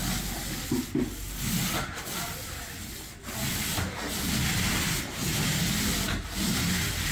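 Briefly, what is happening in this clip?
Paint roller on an extension pole rolling white paint across a ceiling.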